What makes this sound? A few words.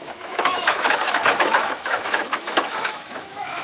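goat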